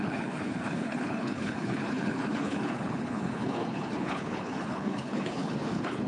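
Low-floor electric city tram passing close by on street track, its wheels rolling on the rails in a steady run that eases slightly near the end.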